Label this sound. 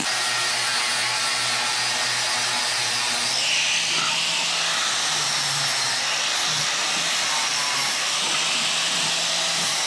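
angle grinder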